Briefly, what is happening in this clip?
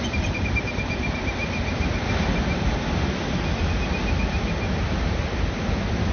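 Steady rush of sea surf and wind, with wind buffeting the microphone.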